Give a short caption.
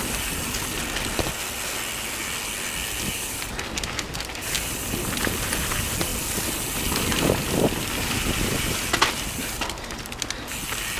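Mountain bike riding fast down a dirt trail: tyres rumbling over the ground and the bike rattling, with sharp knocks over bumps and roots, under continuous wind buffeting on the microphone.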